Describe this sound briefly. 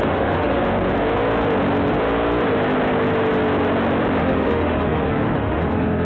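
Engine of the ridden off-road machine running steadily at riding speed, its pitch rising and dipping with the throttle a few times, under a constant rush of wind and road noise on a helmet-mounted microphone.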